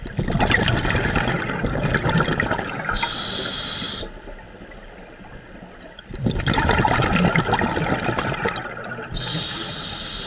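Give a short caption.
Scuba diver breathing through a regulator underwater: a short hiss on each inhale.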